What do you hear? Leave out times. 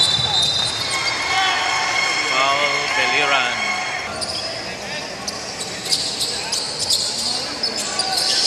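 Indoor basketball game on a hardwood court: the ball bouncing, sneakers squeaking in short chirps again and again, and crowd chatter echoing in a large gym.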